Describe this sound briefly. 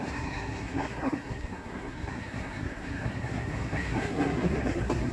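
Double-stack intermodal container well cars rolling past on steel rails.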